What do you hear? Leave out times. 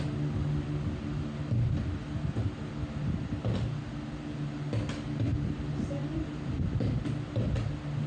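Partly filled plastic water bottles being flipped and landing on a table tennis table.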